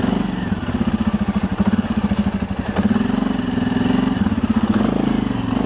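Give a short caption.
Suzuki KingQuad ATV engine running at changing revs as the quad crawls through deep mud ruts, the pitch rising and falling with the throttle. Occasional knocks come through as it lurches in the ruts.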